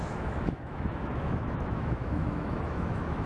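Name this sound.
outdoor ambience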